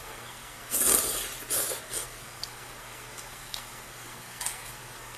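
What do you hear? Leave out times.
A man slurping soba noodles in curry broth.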